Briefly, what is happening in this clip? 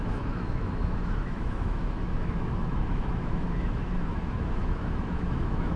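Steady road noise inside a moving car's cabin: tyre and wind noise with the engine's drone underneath.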